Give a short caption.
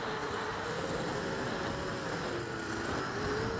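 Racing quadcopter's four Cobra 2100kV brushless motors spinning DYS 5x4.5 three-blade propellers.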